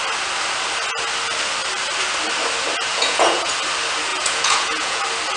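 Steady background hiss with a few light taps, a pair about three seconds in and another pair about four and a half seconds in.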